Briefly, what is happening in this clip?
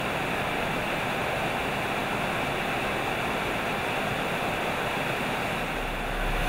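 Steady background noise with no clear event in it.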